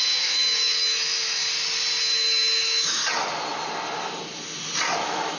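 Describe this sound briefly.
Rotovac Monsoon ZX portable carpet extractor's vacuum motors running with a steady whine.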